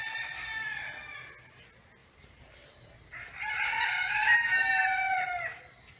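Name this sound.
rooster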